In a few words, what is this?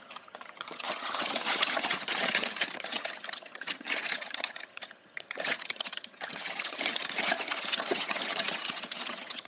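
plastic bag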